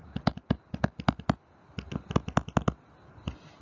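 Quick clicks and taps of a stylus on a tablet screen while handwriting, in two rapid clusters with a single tap near the end.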